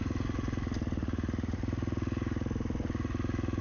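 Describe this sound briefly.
Dirt bike engine running at a steady speed while riding a trail.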